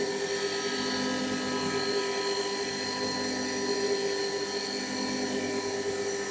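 Mini CNC wood lathe (Camel CA-160) running, its motor giving a steady, many-toned whine as it turns a wooden pen blank against the cutter.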